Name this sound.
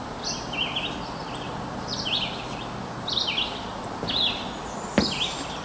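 bird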